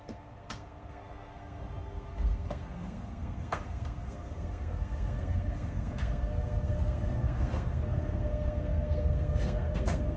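Bombardier Traxx BR 186 electric locomotive heard from its cab as it runs light along the track, a low rumble growing steadily louder as it gathers speed under steady whining tones. Scattered sharp clicks and a thump about two and a half seconds in.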